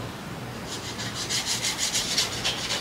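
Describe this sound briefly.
A white wax candle rubbed back and forth on rough, grainy watercolour paper in quick repeated strokes, laying down a wax resist to keep the paper white.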